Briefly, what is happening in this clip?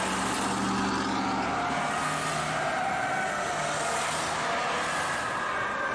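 Fire apparatus sirens from a fire engine and a ladder truck responding.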